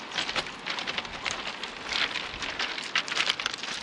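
Footsteps crunching over a shingle bank of beach pebbles, a quick irregular run of grinding crunches as the stones shift underfoot.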